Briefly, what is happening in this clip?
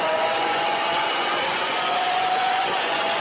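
Lamborghini Aventador LP700-4's V12 pulling at full throttle on a chassis dyno. Its pitch climbs in several long sweeps, each cut off by a sudden drop at a gear change, over a steady rush of air from the cooling fans.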